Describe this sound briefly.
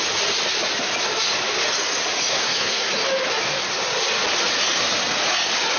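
Loaded covered hopper cars of a freight train rolling past at trackside, with steady wheel-on-rail noise.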